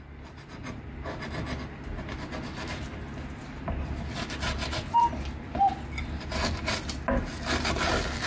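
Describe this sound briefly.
Kitchen knife working a fish on a wooden cutting board: irregular scraping strokes with occasional sharp knocks of the blade on the board.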